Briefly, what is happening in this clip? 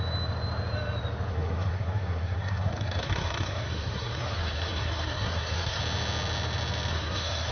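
Crane engine running steadily with a low hum while it lowers a suspended load.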